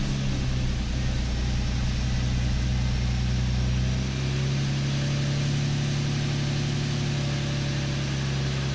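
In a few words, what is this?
car engine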